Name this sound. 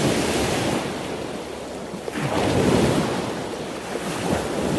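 waves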